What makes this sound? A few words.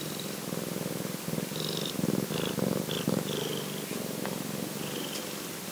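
cat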